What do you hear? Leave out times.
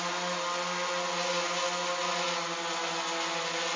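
DJI Phantom 3 Advanced quadcopter's propellers and motors buzzing steadily in flight.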